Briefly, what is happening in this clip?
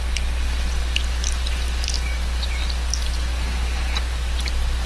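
Steady low hum with faint, scattered small clicks and ticks.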